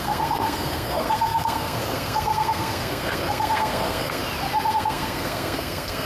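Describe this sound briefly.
An animal's repeated call.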